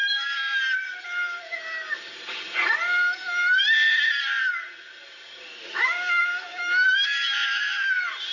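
Cats yowling at each other in a face-off: several long, wavering caterwauls one after another, with short pauses between. These are threat calls of an aggressive standoff that comes before a fight.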